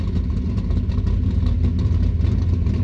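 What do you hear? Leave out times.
A 1969 Camaro's World Products 427 small-block V8 runs with its electric exhaust cutouts open through a custom 3-inch exhaust, heard from inside the cabin.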